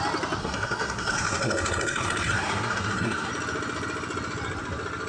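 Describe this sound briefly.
Farm tractor engine running with a fast, even chugging rattle, growing gradually fainter.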